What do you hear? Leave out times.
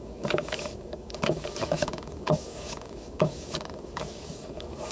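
A sheet of paper being folded and creased into a paper airplane on a hard tabletop: paper rustling.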